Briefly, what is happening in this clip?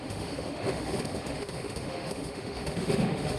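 Wind and road noise on a bicycle-mounted camera riding at race speed.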